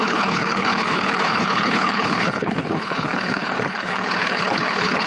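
Cummins 24-valve ISB 5.9 turbo-diesel straight-six idling smooth and steady, with its diesel clatter heard close up under the hood. About two seconds in, the sound turns sharper and more uneven, with more ticking.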